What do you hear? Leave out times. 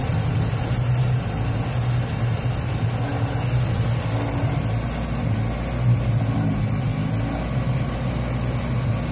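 1976 Datsun B210's 1.4-litre four-cylinder engine idling roughly, with a steady uneven running note.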